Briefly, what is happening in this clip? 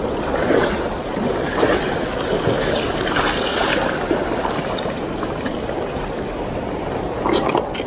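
Shallow river rushing over a cobble bed, with irregular close splashes and knocks scattered through.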